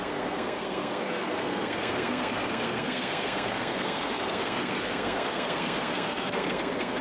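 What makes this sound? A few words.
background noise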